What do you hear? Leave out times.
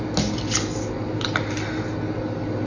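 Tarot cards being drawn off a deck and laid on a table.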